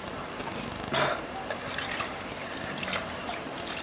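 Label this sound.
water pouring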